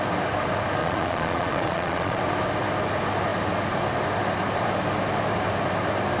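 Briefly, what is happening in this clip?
Nordyne wall furnace blower, driven by a new Genteq 1/6 hp motor, running with a steady, even rush of air.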